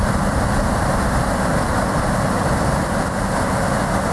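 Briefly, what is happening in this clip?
Boeing 737-800's CFM56-7B turbofan engines at takeoff thrust during the takeoff roll.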